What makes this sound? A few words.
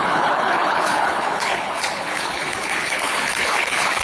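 audience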